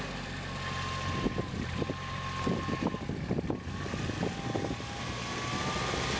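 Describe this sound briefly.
Kubota RTV utility vehicle's diesel engine running at a steady low speed as it drives.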